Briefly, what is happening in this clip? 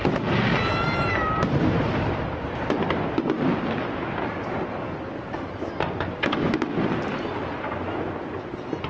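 Aerial fireworks display: a dense, continuous run of shell bursts, booms and crackling.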